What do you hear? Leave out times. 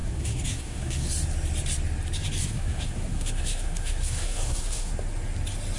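A pen scratching on paper in many short strokes as numbers are written, over a low steady hum.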